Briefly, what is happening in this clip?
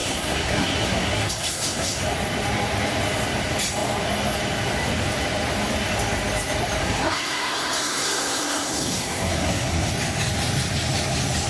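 A loaded eucalyptus-log freight train's wagons rolling past, with the steady noise of steel wheels on the rails throughout.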